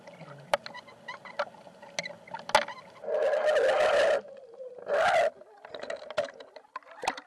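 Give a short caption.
Muffled water sound picked up by a submerged underwater camera: scattered faint clicks and knocks.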